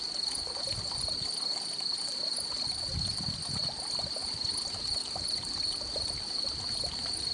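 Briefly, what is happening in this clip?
Crickets chirping in the grass: a continuous high-pitched insect trill with a fast, even pulse, joined now and then by low rumbles.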